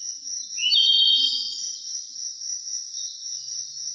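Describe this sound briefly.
An insect's steady, high-pitched pulsing trill, with many short bird chirps scattered over it and a few louder calls.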